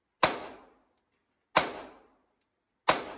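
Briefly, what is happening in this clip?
Compact 9 mm pistol fired one deliberate shot at a time on an indoor range.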